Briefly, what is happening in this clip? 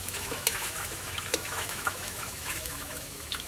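Beef meatballs and sausages deep-frying in hot oil: a steady sizzle full of sharp crackling pops. A chicken gives a few short calls over it.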